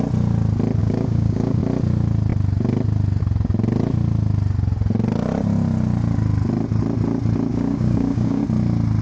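Royal Enfield Bullet 350's single-cylinder engine running on its stand through a free-flowing SC Project aftermarket exhaust, very loud and bassy. The throttle is blipped partway through, so the revs rise and fall before settling back.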